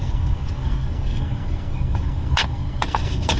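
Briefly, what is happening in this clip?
Handling clatter: a folding wooden table top with metal hinges is unfolded and set onto a metal lunch box, with scattered clicks, wooden knocks and small metal clinks over a steady low rumble.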